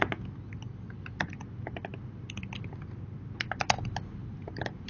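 Computer keyboard typing: irregular short runs of light key clicks with brief pauses between them.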